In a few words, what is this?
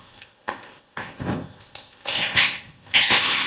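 cordless driver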